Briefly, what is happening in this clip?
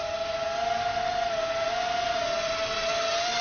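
Electric motors and propellers of a three-rotor VTOL tricopter drone whining steadily as it flies in low and lands, the pitch wavering slightly.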